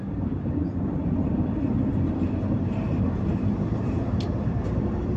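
Volgabus-5270.GH city bus heard from inside the cabin while driving: a steady engine and road rumble. A brief click comes about four and a half seconds in.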